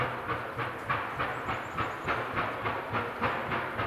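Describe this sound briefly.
Chinese-built 2-8-2 Mikado steam locomotive working under steam.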